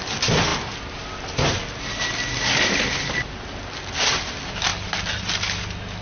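Two sharp knocks of hard objects striking, about a second apart, followed by lighter clattering and knocks over a steady low hum.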